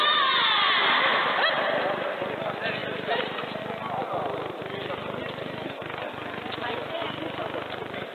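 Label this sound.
shout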